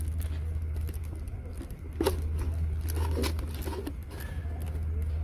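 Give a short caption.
Rustling and crackling of dry leaves and twigs on the ground as macaques shift and groom.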